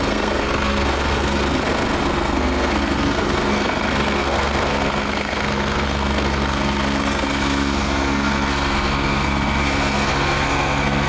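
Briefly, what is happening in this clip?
Police helicopter running close by, taking off: a steady, loud rotor and turbine drone with a constant low hum and no rise or fall.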